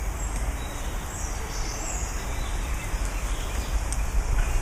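Outdoor ambience: a steady low rumble, with a few faint high bird chirps about one and a half to two seconds in.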